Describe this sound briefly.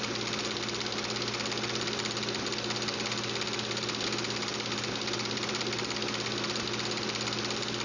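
Film projector running steadily: a constant mechanical hum and whir over hiss, unchanged throughout.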